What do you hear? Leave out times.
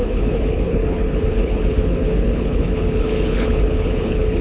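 Passenger water bus engine running steadily under way, a constant hum over the rush of water along the hull, with wind on the microphone.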